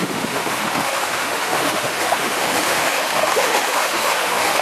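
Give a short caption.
Fast-flowing upland stream rushing steadily over rocks, with a water bottle held under the surface to fill.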